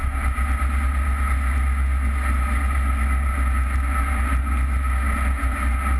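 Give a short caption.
Jet boat's engine running steadily under way, with the rush of water and a heavy low rumble beneath it.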